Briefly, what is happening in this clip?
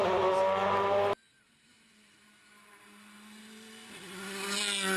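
Skoda Fabia WRC's turbocharged four-cylinder rally engine driven hard through a hairpin, revs rising and dropping with each gear change.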